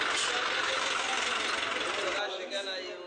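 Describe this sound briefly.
A truck engine running nearby, loud and steady, with voices faintly in the background.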